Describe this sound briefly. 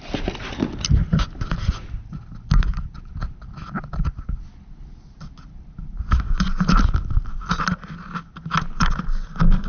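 Handling noise: irregular scraping, knocking and rustling as a camera is moved and set down, with a person moving about close by.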